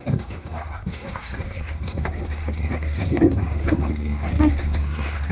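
Small dogs whimpering and yelping in short cries, with rustling and scuffing of handling noise throughout.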